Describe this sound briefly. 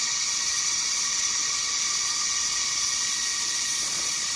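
Steady high-pitched drone of an insect chorus in forest, several pitches held without a break.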